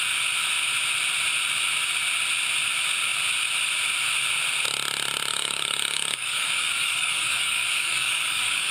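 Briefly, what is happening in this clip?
HH-60 Pave Hawk helicopter in flight, heard through a camera mounted on the airframe: a steady high rushing noise from engines, rotor and airflow.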